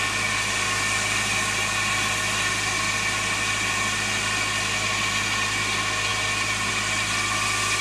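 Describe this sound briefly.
A steam tank engine standing at a platform, giving off a steady steam hiss over a continuous low hum.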